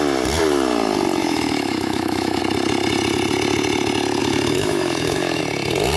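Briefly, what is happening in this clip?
Stihl chainsaw ripping lengthwise through a log.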